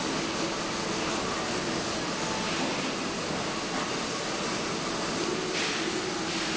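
Steady drone of running factory machinery, with a constant low hum throughout.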